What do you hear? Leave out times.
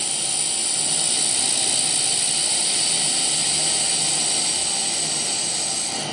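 Handheld fiber laser welder with automatic wire feed running a weld.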